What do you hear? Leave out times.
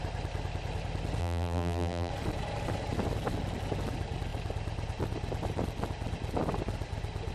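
Harley-Davidson V-twin engine running at low speed under an onboard rider's microphone, with knocks and rattles from riding over a rough dirt road.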